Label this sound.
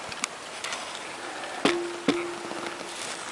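knock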